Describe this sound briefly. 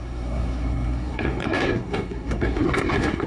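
Scattered knocks and clatters of pots and utensils being handled on a stove, over a steady low hum.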